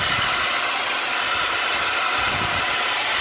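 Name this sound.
trim router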